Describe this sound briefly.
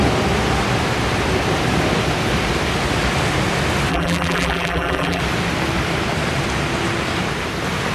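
Heavy rain and the wash of cars wading through deep floodwater in an underpass.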